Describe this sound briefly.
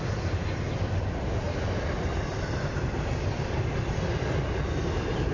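Double-stack intermodal container freight train rolling past, a steady rumble of its wheels on the rails.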